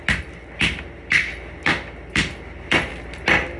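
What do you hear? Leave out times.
Hammer repeatedly striking and smashing pieces of rock on a floor.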